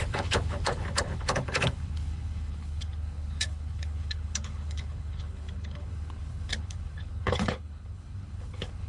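Small metal clicks and rattles of a grounding clamp and 12-gauge ground wire being fitted by hand onto a grounding rod: a quick run of clicks at the start, scattered single clicks after, and a louder rattle about seven and a half seconds in, over a steady low hum.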